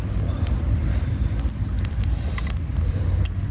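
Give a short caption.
Wind buffeting the microphone as a steady low rumble, with a few light clicks and scrapes from handling the food.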